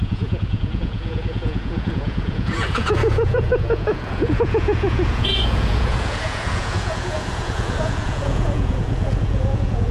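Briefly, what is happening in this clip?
Motorcycle engine idling with a steady low pulse.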